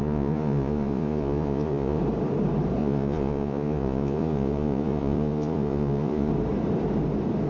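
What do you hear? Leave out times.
Steady cabin noise of a McDonnell Douglas MD-88 airliner on approach: an even, low rush of its rear-mounted Pratt & Whitney JT8D turbofans and airflow, with a faint steady tone above it.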